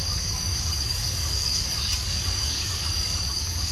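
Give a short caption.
Steady insect chorus, a constant high-pitched buzz, over a low rumble.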